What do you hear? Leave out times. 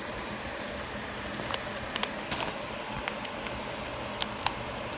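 Guinea pig eating a dry forage mix: crisp, irregular crunches and small clicks as it bites and chews the dry flakes.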